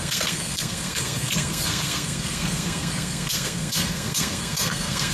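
Wood fire crackling under a cooking pot, with sharp pops coming irregularly and clustering about two or three a second near the start and again past the middle, over a steady low hum.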